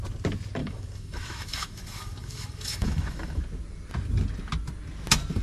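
Scattered knocks, clicks and scrapes of someone handling the seats inside a small car's cabin, with a few louder thuds past the middle, over a low rumble of wind on the microphone.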